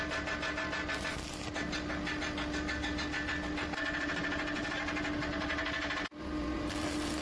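Machinery running with a steady hum and a rapid, even ticking, about eight ticks a second. It cuts out for an instant near the end, then carries on.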